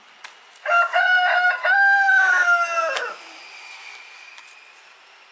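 A rooster crowing once, starting about half a second in: a few short choppy notes run into a long held note that drops away at the end.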